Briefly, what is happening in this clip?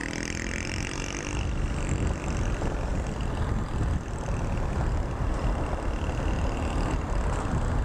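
Motor scooter being ridden through town traffic: steady wind rumble buffeting a helmet-mounted camera microphone, with the small engine running underneath.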